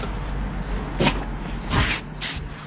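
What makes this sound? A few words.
spray can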